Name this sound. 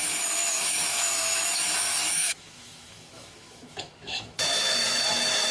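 power drill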